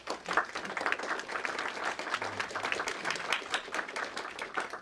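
Audience applauding: many people clapping, starting at once and beginning to die away near the end.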